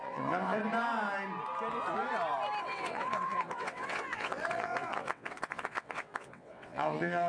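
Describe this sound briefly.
Football spectators in the stands shouting and cheering during a play, many overlapping voices with a few long, drawn-out yells.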